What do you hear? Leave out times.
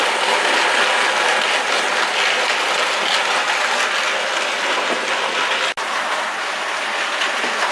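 Model railway train of tank wagons running along the track behind a model steam tank locomotive: a steady running noise of wheels on rail, broken by two brief dropouts.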